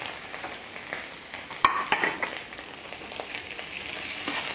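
Snow peas and Chinese sausage sizzling in hot oil in a stainless frying pan as they are stir-fried with a metal spatula, with a sharp metal knock against the pan about two seconds in and a few lighter scrapes after it.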